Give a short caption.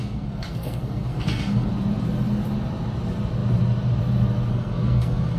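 Steady low hum of ship engine-room machinery.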